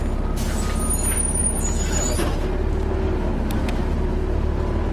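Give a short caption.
Volvo B7TL double-decker bus running, heard from inside: its six-cylinder diesel and an unusually loud engine cooling fan make a steady drone.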